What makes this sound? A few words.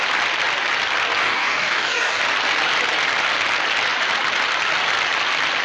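audience applause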